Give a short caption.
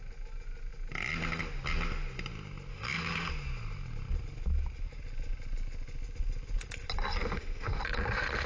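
Two-stroke Sherco SE-R 250 trail bike engine idling, with several short bursts of throttle, and other dirt bikes running close by.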